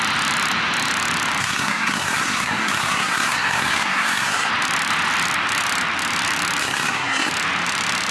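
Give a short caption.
Colorado & Southern 2-6-0 steam locomotive No. 9 hauling its train at a distance: a steady rumble and rush with a faint low hum and no distinct exhaust beat.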